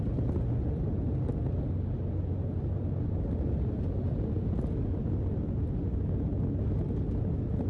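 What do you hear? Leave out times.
Steady, loud low rumble of a truck driving at highway speed: engine and tyre noise, with wind on the microphone.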